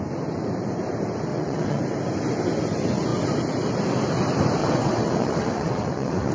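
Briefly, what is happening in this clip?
Surf on a sand beach: a steady rush of small breaking waves washing up the shore, swelling and easing in loudness.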